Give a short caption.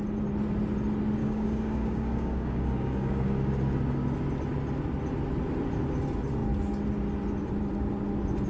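Scania DC13 13-litre six-cylinder diesel of a bus running under way, a steady drone.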